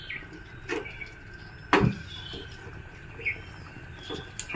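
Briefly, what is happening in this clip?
Birds chirping in short, repeated calls, faint over the soft bubbling of the fish curry simmering in the pan.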